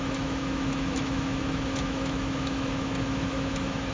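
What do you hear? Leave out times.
Room tone: a steady electrical hum with a few faint, scattered clicks.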